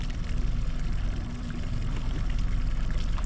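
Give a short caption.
Water sloshing and trickling along the hull of a slow-moving boat, over the steady low hum of its motor at trolling speed.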